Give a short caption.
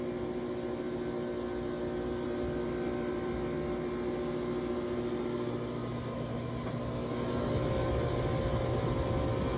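Trane air-cooled chiller running, its compressors and condenser fans making a steady hum with several constant tones.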